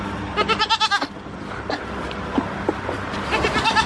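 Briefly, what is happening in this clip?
Goat kids bleating.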